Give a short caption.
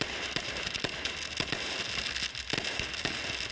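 Fireworks finale barrage.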